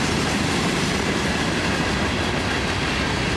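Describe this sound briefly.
Freight cars of a long Florida East Coast Railway train rolling steadily past: the loud, even rumble and rattle of steel wheels on rail, with a few clicks over the rail joints.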